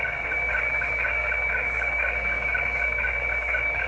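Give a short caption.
HF weather fax (radiofacsimile) signal from a shortwave receiver's speaker.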